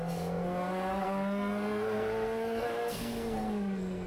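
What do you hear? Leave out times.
Opel Speedster's four-cylinder engine heard from on board at speed.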